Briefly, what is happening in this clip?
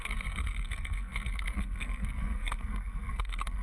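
Wind buffeting the microphone and mountain bike tyres rumbling over a loose gravel track on a descent, a steady heavy noise.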